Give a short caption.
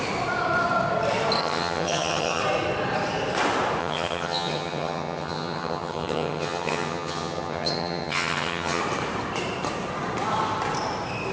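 Shoes squeaking in short high chirps on an indoor badminton court mat, with sharp taps scattered throughout and voices echoing around the hall.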